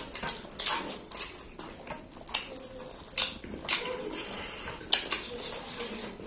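Close-miked eating sounds of people eating rice and chicken by hand: wet lip smacks and chewing, with irregular sharp smacks every second or so.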